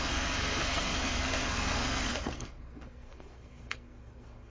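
Serger (overlock machine) running steadily as it stitches stretched elastic onto a fabric waistband, then stopping about two and a half seconds in. A single light click follows about a second later.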